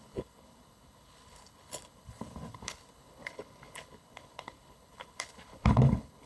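Light rustling and scattered small clicks from handling the wadding and a hot glue gun, then one loud thump about five and a half seconds in as the glue gun is set down close to the microphone.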